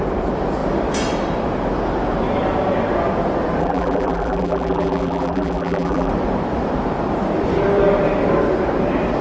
Standing outside the Metal Shop